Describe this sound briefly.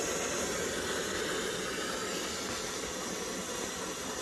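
Pressurized kerosene stove's burner running on waste cooking oil, its flame making a steady rushing hiss.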